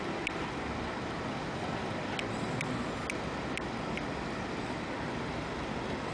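Steady background noise with no clear pitch, broken by several short sharp clicks in the first half.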